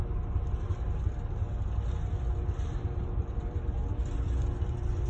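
Steady low rumble of a ferry under way, with a faint steady hum above it.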